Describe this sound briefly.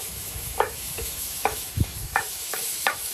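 Carrots and asparagus sizzling as they sauté in hot pans over an open wood fire, with a wooden spatula stirring and knocking against the pan over and over.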